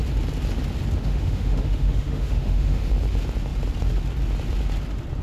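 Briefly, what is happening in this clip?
Heavy rain pelting the car's roof and windshield, heard from inside the cabin over a deep, steady rumble.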